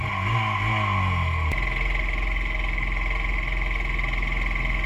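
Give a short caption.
Small dirt bike's engine heard close from a bike-mounted camera, idling and revving up and down in repeated bursts.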